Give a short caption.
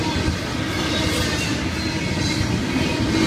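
Double-stack intermodal freight cars rolling past at speed: a loud, steady rumble and clatter of steel wheels on the rails, with a steady high tone running through it.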